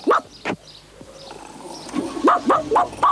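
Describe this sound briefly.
A dog giving short yelps and barks in quick little runs.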